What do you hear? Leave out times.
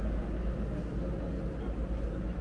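Steady busy-street ambience dominated by a low rumble, with no single sound standing out.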